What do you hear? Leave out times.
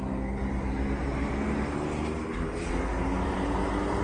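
A motor engine running steadily.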